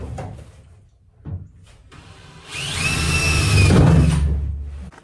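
A few light knocks, then a cordless drill runs for about two and a half seconds with a steady whine and stops suddenly, drilling a small pilot hole through the camper wall.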